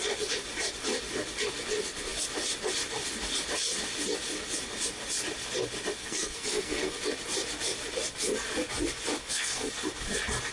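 A wide flat brush scrubbing and dabbing oil paint onto a stretched canvas: many short, irregular strokes.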